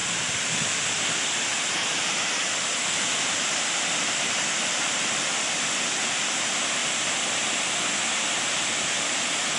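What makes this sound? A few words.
waterfall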